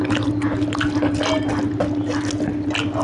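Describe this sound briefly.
Close-miked eating of mutton curry with rice and dal by hand: wet chewing and lip-smacking with frequent sharp clicks and crunches as pieces of mutton are bitten. A steady low hum runs underneath.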